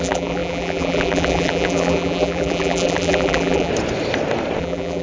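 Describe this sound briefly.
Mountain bike riding down a dirt trail: the tyres rush over the ground while the bike rattles and clicks over bumps.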